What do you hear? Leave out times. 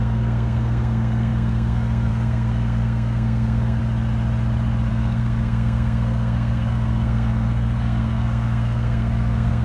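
Kelotok river boat's inboard engine running steadily under way, a constant low drone that holds the same pitch and level throughout.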